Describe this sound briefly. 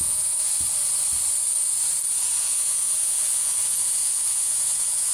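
Steady high-pitched hiss with no speech, a constant background noise in the recording.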